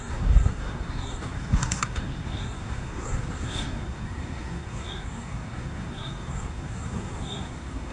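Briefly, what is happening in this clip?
Small woodland birds chirping.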